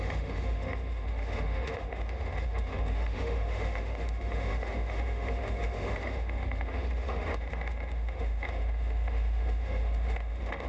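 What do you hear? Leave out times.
The single-cylinder four-stroke engine of a Trailmaster 200 XRX dirt bike runs continuously under way on a dirt trail, with heavy low rumble.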